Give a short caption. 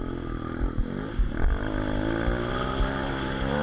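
Pit bike engine heard from on board, revving up and dropping back again and again as the rider accelerates and backs off between turns.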